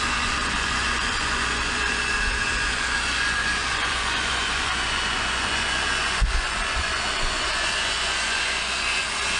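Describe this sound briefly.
Corded circular saw running loud and steady as it cuts through a thick sawmilled timber.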